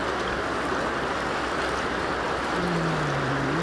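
River water rushing steadily. A brief low hum comes in about three seconds in.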